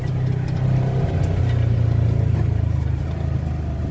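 Side-by-side UTV engine running steadily while the vehicle drives down a steep dirt trail, heard from the driver's seat; the engine note wavers briefly about a second in, then settles.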